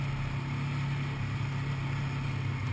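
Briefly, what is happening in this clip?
ATV (quad bike) engine running steadily while being ridden, heard from on the machine, with a light hiss of wind noise on the microphone.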